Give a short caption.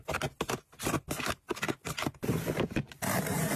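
Close-up handling of packaging and toiletries: plastic packaging crinkling, with cardboard boxes and plastic bottles clicking, tapping and scraping as they are unpacked and set into baskets and organizers. It comes as many short clicks and crackles, with a few brief pauses.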